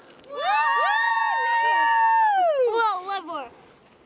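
Several children yelling together in one long, high, drawn-out shout that holds steady for about two seconds, then falls away in pitch near the end.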